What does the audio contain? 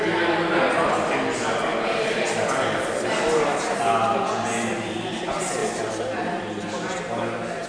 Soundscapes > Indoors
LNDN SOUNDS 008
Some snippets of talking recorded in an art gallery in central London. lots of overlapping echoing voices, mostly indiscernable. Unprocessed sound, captured with a Zoom H6
ambient, english, indoors, london